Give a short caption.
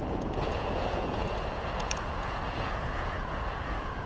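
Wind buffeting the action camera's microphone on a moving mountain bike, over the rumble of knobby tyres rolling on a dirt trail, with a few sharp rattling clicks from the bike over bumps.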